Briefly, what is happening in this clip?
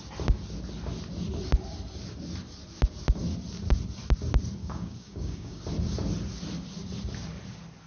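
A whiteboard duster rubbing across a whiteboard in repeated wiping strokes, erasing the board.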